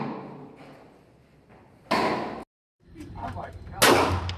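A single sharp shot from a Smith & Wesson Bodyguard .380 ACP pocket pistol about four seconds in, echoing briefly in an indoor shooting range. Before it, two muffled bangs about two seconds apart, one right at the start and one about two seconds in.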